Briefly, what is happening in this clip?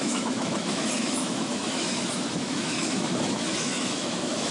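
Norfolk Southern double-stack intermodal freight train passing at speed: a steady loud rumble and rattle of the container well cars, with wheels clicking repeatedly over the rail joints.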